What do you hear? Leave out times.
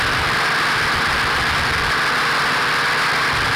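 Nine Eagles Galaxy Visitor 6 quadcopter's electric motors and propellers in flight, heard through its onboard camera: a loud, steady buzzing whine holding one tone, over a fluctuating low rumble.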